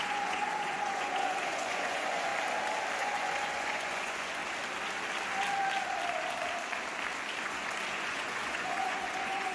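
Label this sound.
applause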